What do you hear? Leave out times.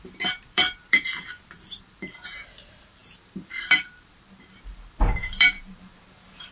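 Metal spoon and fork clinking and scraping against a plate in many short, irregular taps.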